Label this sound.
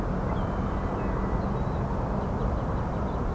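outdoor ambience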